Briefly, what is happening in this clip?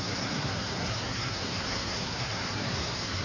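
Waterfall.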